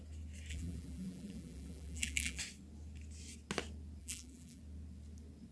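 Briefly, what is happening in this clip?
Short crinkles and clicks of plastic-wrapped phone accessories, a bagged USB cable and earphones, being handled.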